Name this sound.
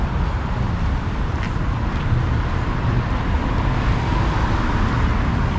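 traffic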